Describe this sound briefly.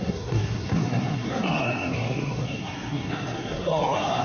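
Indistinct voices echoing in a large hall, with about six sharp thuds of thrown softballs scattered through.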